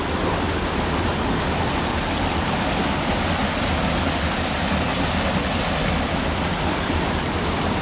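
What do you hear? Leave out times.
Water of a rocky stream below a waterfall rushing and splashing over rocks, a steady rush with a low rumble of wind on the microphone.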